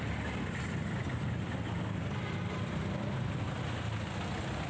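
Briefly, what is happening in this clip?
Motorcycle under way: steady engine and road noise with a loud, continuous low rush of wind buffeting the microphone.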